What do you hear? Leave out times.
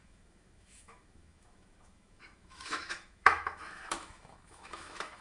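Metal kitchen utensils and pots clinking and clattering in scattered bursts.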